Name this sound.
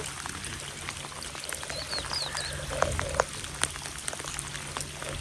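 rain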